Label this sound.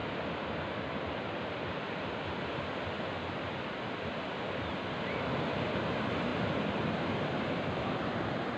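ocean surf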